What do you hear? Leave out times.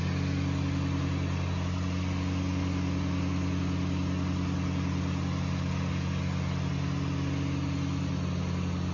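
Twin piston engines and propellers of an Aero Commander L-26B in steady cruise, heard from inside the cockpit.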